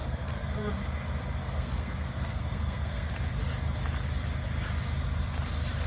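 Diesel freight locomotives approaching, a low engine rumble growing steadily louder.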